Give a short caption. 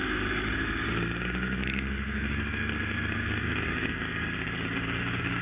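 Yamaha MT-09's inline three-cylinder engine through an SC-Project full exhaust, heard from on the bike while riding.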